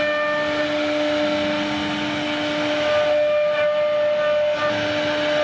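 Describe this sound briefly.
CNC router spindle whining steadily as its bit carves a relief pattern into a solid wood door panel, with a hiss of cutting over the whine.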